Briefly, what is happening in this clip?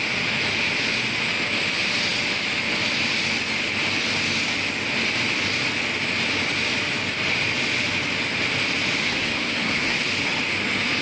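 Heidelberg offset printing press running steadily while its coating unit applies UV/aqueous coating to the sheets: a continuous, even machine running noise with a strong high hiss.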